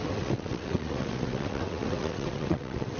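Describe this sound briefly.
A tour boat's engine runs with a steady low hum under wind buffeting the microphone and water rushing past the hull.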